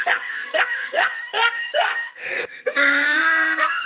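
A person laughing hard in short repeated bursts, about three a second, drawing out into a longer held laugh near the end.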